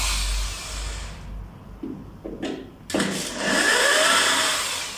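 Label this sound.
electric drill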